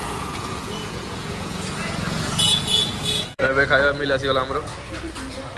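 Street traffic with motorbike engines running and a short vehicle horn toot about two and a half seconds in. The sound cuts off abruptly partway through and is followed by people talking.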